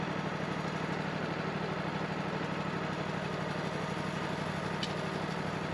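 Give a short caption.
Wood-Mizer LT40 sawmill's engine idling steadily.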